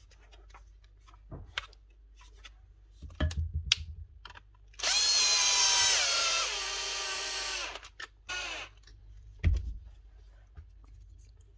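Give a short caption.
Clicks and light knocks of plastic tool parts being handled and fitted.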